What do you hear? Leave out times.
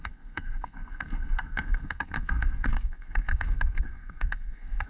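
Downhill mountain bike ridden fast over a rough dirt forest singletrack: a constant, uneven rattle and clatter of the bike and mount jolting over roots and bumps, over a heavy rumble of wind on the microphone.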